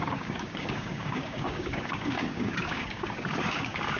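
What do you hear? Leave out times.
Choppy water lapping and slapping against an inflatable dinghy, with irregular knocks and clatter throughout.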